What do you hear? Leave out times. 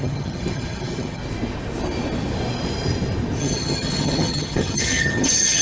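Coach wheels of an Indian Railways AC express squealing against the rails as the train pulls out of a station, the high squeal coming in two spells over the running rumble and clack of the wheels.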